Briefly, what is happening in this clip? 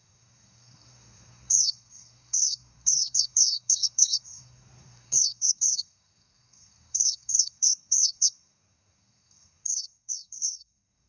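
Male buxtoni white-eye (pleci) calling.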